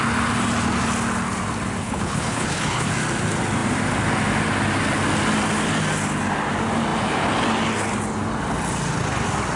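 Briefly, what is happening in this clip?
Busy highway traffic with small motorcycles, scooters and cars passing close by. The engine hum and tyre hiss swell and fade as each vehicle goes past.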